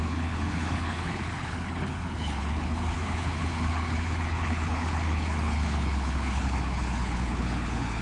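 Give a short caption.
Heavy diesel earthmoving machinery running under load: a loud, deep engine drone whose revs dip and rise several times.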